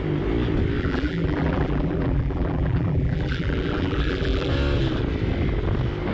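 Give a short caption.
Dirt bike engine revving hard at race pace, its pitch rising and falling again and again as the throttle is opened and closed through corners. It is heard close, from a camera mounted above the handlebars.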